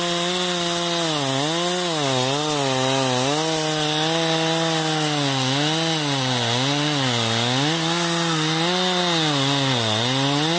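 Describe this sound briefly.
Stihl two-stroke chainsaw at high revs, cutting the felling notch into the base of a tree trunk.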